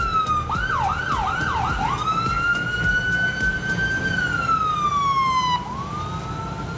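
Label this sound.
siren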